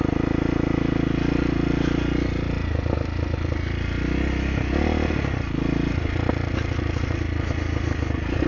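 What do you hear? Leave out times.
CSC TT250 dual-sport motorcycle's engine running steadily under way on a dirt track, its note easing off and picking back up a few times as the throttle changes, with a few short rattles from bumps.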